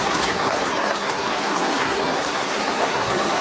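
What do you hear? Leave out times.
Steady rain falling on a wet, puddled surface: an even, unbroken hiss of drops that never changes in strength.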